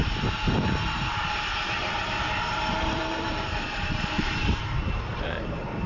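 Steady engine hum of a fishing boat, with wind rumbling on the microphone.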